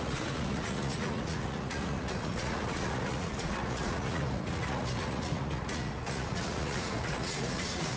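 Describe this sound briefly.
Double-stack intermodal freight train's well cars rolling past: a loud, steady rumble of steel wheels on rail with repeated clickety-clack over the rail joints.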